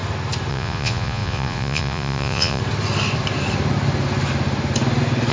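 Chopsticks clicking lightly against a porcelain rice bowl while eating, a handful of small separate clicks over a steady low hum.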